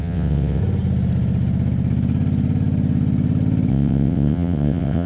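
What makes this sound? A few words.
ATV engine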